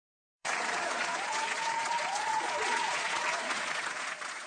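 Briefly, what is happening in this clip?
Audience applauding.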